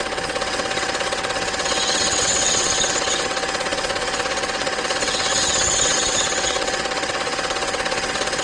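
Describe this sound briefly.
Cine film projector running.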